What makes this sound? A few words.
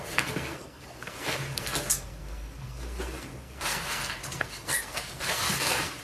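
paper rustling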